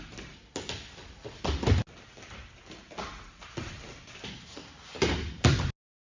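Wrestlers' bodies and feet thudding and scuffing on a padded wrestling mat as a partner is stepped around and taken over in a throw: a series of thuds, the loudest about two seconds in and two more close together near the end.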